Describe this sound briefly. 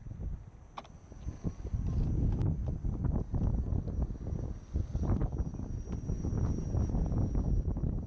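Wind buffeting the microphone as the camera moves along with a rider on an electric unicycle: a loud, gusty low rumble with frequent irregular knocks.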